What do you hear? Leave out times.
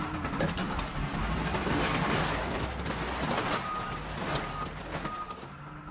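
Excavator engine running under hydraulic load as the machine swings.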